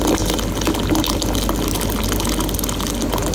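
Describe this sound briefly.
Water poured from a jug into an empty stainless steel pot: a loud splashing rush as it first strikes the bare metal bottom.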